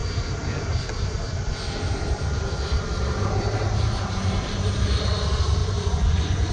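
Whine of an RC jet's 80mm 12-blade electric ducted fan flying overhead, the sound of the distant model swelling and fading as it passes and growing a little louder near the end, over a low rumble.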